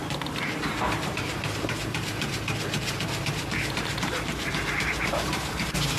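Flour being sifted through a wooden-rimmed drum sieve shaken by hand over an aluminium basin: a quick, even run of light taps and rustles, several a second.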